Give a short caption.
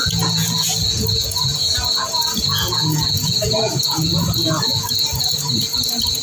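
Crickets chirping steadily in a fast, even pulsing trill. A few short clicks sound over them.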